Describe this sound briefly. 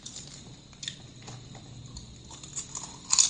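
Calbee Honey Butter potato chips crunched and chewed close to the microphone.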